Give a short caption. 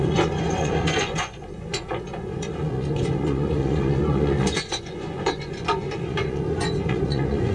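Steel chain and shackles clinking and knocking as a wire is unhooked from a trawl net, over the steady hum of a fishing boat's engine.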